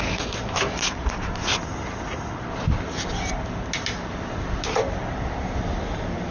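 Scattered light clicks and knocks of metal parts as a Femi portable band saw is handled and its saw head moved, with the motor off. There is a duller knock about two and a half seconds in, and a few more clicks follow.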